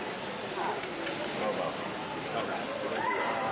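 Steady chatter of many voices in a show hall, with a few short, high rising calls near the end that sound like a dog yipping.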